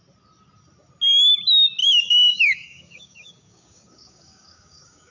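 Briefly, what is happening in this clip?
Oriental magpie-robin singing.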